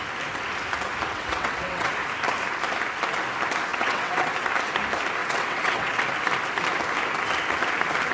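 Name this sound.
applause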